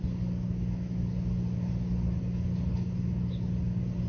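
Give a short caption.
Distant diesel locomotives of an approaching freight train, a steady low drone, with low wind rumble on the microphone and a few faint high chirps.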